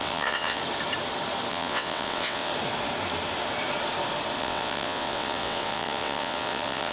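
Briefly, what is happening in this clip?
Pan and utensil clinking and knocking against a ceramic plate while burnt, hardened Coke sugar is scraped out. Scattered sharp clinks sound over a steady background noise.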